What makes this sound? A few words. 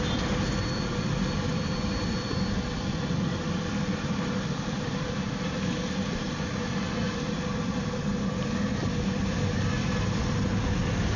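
deep frying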